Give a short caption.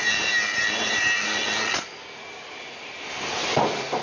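TIG welding arc on 6-inch stainless steel pipe, running steadily with a hiss and buzz while the ceramic cup scrapes as it is walked along the joint.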